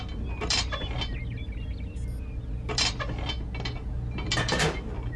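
Plastic toy train track sections clicking and clacking as they are set down and fitted together, in a few short clusters of sharp clicks over a steady low hum.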